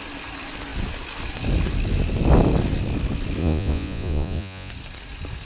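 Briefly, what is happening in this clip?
Mountain bike rolling over a rough dirt singletrack: an irregular rumble of tyres and rattling frame over bumps, mixed with wind buffeting the microphone.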